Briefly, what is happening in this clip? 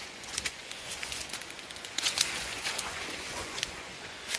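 Footsteps crunching through dry leaf litter and sticks on a forest floor, with twigs snapping and stems brushing past: scattered sharp cracks over a steady hiss.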